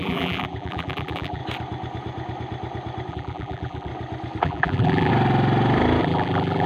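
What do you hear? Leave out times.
Motorcycle engine idling with an even beat.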